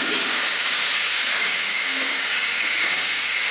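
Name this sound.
hiss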